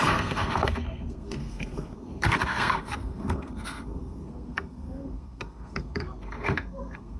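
Clear plastic clamshell packaging crinkling and clicking as it is handled and pried open, in a few bursts: one at the start, another about two and a half seconds in, a short one near the end, with small clicks between.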